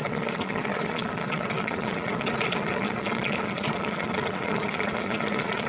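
Massaman beef curry in coconut milk simmering on low heat: faint bubbling with scattered small pops, over a steady low hum.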